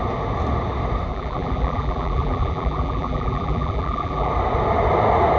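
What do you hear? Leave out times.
Interior running noise of a West Kyushu Shinkansen N700S train at speed.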